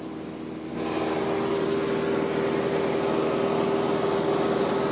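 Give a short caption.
Single-engine light aircraft's piston engine and propeller droning steadily, heard inside the cabin.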